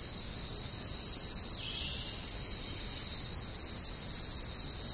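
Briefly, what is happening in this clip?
Steady high-pitched insect trill, one continuous shrill tone that holds without a break.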